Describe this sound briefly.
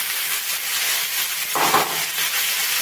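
Freshly added chopped tomatoes sizzling in hot mustard oil in a non-stick frying pan, a steady hiss that slowly eases.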